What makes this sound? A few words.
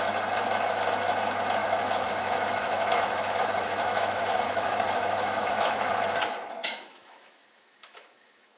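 metal lathe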